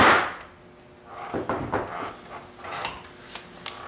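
Metal bar clamps being worked on a wooden frame: a loud clatter of metal against wood right at the start, then several lighter clanks and knocks as the clamp is set and tools are handled on the bench.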